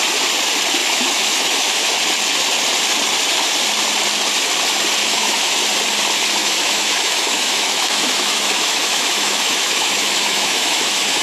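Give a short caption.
Flowing creek water, a steady, even rush.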